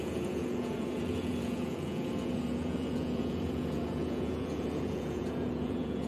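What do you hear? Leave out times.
Diesel engine of an XCMG 180D rotary drilling rig running at a steady speed, a constant mechanical hum with no change in pitch.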